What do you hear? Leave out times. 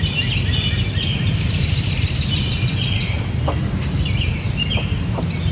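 Songbirds singing and calling: chirps and fast trills, over a steady low rumble.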